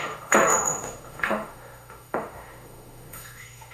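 Bathwater splashing and a glass perfume bottle set down and handled on the bathtub's edge: three sudden knocks and splashes about a second apart, the first with a short high glassy ring.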